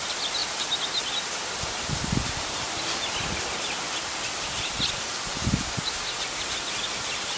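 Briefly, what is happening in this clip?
Soft, scattered chirps from a pair of budgerigars over a steady background hiss.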